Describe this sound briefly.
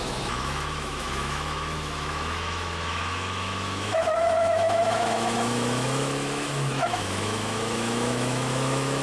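Tuned 3-litre four-cylinder turbo diesel of a 2009 Holden Colorado manual ute, heard from inside the cab on a full-throttle 0–100 km/h run.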